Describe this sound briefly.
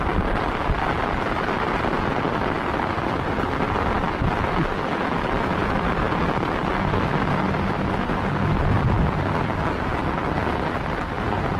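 Steady heavy rain falling on a paved footpath and roadside vegetation.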